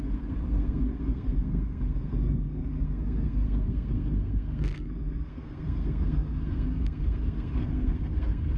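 Speedboat engine running steadily at speed, with wind and rushing water over it. A brief hiss about halfway through.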